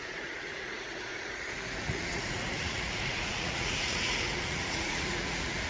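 Steady street noise: a rushing hiss with a low rumble that grows louder about one and a half seconds in.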